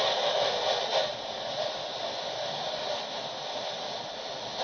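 Static hiss from a Uniden handheld CB radio's speaker as it steps through the channels with no station coming in. The hiss drops to a lower level with a short click about a second in, then holds steady.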